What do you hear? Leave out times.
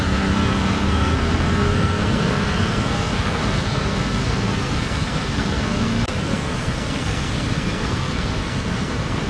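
Dense, slow city road traffic: a steady mix of car, rickshaw and motorbike engines with tyre noise on the wet road. A few short horn toots sound now and then.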